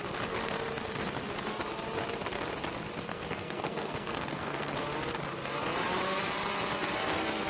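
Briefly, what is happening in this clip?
Ford Focus sport compact race car's four-cylinder engine heard from inside the cockpit, its pitch rising and falling over and over as the throttle is opened and lifted around the oval.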